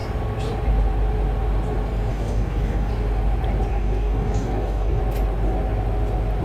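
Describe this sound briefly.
Cabin noise inside an ES2G "Lastochka" electric multiple-unit train running at speed.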